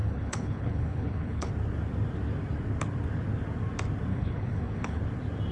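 A series of quick kisses on a sleeping kitten, six short lip smacks about a second apart, over a steady low hum.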